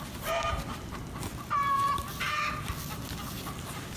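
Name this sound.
chicken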